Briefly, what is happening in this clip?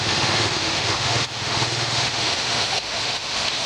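Water from a small handmade model waterfall pouring off a ledge and splashing steadily into a pebbled pool, with a low hum underneath.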